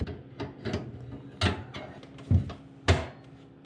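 Clicks, knocks and clunks from a Buddy portable propane heater being handled on a wooden floor, with three louder thumps in the second half.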